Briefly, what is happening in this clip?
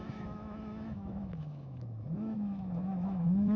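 Rally car engines on a gravel stage.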